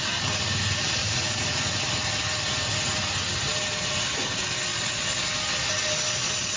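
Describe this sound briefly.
Band saw running, its blade cutting through a wooden handle blank.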